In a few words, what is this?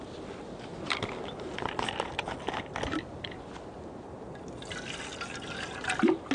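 pouring water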